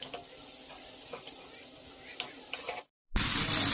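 A metal spoon stirring vegetables in a steel frying pan, with light scattered clicks and scrapes against the pan. About three seconds in the sound cuts out for a moment, then a much louder sizzle of the mixture frying in ghee comes in.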